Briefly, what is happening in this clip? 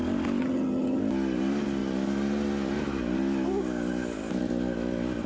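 Husqvarna TE250i two-stroke dirt bike engine running while being ridden, its revs rising and falling over and over with the throttle.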